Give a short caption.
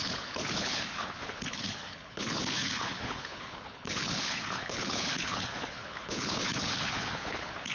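Aerial firework shells bursting in quick succession.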